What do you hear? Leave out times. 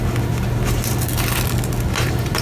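Hands handling paper sticker sheets on a desk: a few light clicks and taps.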